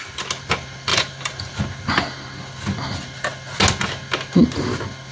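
A quarter-inch steel bolt with a wing nut being worked by hand through plywood into a T-nut: faint, scattered clicks and scrapes, with a sharper knock about three and a half seconds in and another about a second later, as the bolt searches for the threads before they catch.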